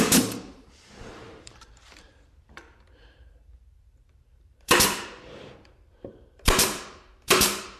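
Nail gun firing four shots, each a sharp crack with a short decaying hiss: nails driven through the cabinet side into a 4-inch hanging cleat. One shot comes at the start, then three more close together about four and a half to seven and a half seconds in.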